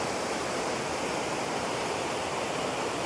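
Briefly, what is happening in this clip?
Waterfall rushing steadily: the continuous noise of water falling over rocks.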